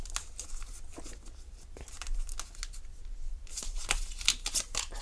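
A deck of tarot cards being shuffled by hand, the cards slapping and rustling against each other in quick, irregular clicks.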